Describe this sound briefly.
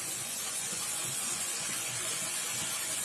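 Thick onion-tomato masala sizzling steadily in oil in a pan as it is fried down.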